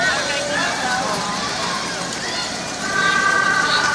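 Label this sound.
vehicle horn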